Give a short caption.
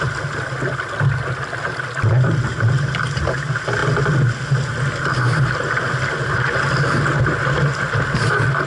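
A 470 sailing dinghy under way in a fresh breeze: water rushing and gurgling along the hull.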